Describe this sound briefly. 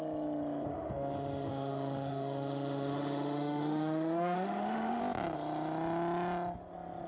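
Audi RS3 8V's Stage 2 tuned, turbocharged 2.5-litre five-cylinder engine and exhaust, heard close to the tailpipe while driving hard. The engine note climbs with revs and drops at each gear change or lift of the throttle, several times over.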